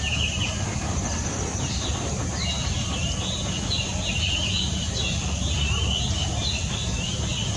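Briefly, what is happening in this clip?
Garden ambience of assorted small birds chirping and calling over a steady high hiss.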